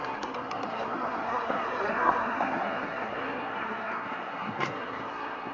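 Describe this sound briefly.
A car passing by.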